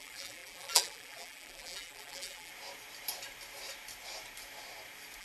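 Propane canister being screwed by hand onto a camp stove's hose fitting: a sharp click about a second in, then faint scrapes and small ticks as the threads turn, with another click a little past the middle.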